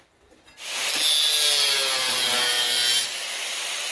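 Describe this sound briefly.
Intermittent scraping and rubbing of steel on steel as rusty angle iron is marked out with a square on a steel bench.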